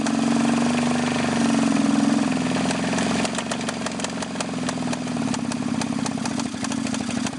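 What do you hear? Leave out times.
Suzuki SV650's V-twin engine cranking on the starter for its first start after an engine failure.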